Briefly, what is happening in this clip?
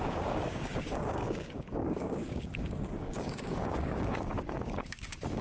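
Loud, steady rumbling and rushing noise aboard a small outrigger fishing boat at sea, the kind made by wind and sea buffeting the microphone.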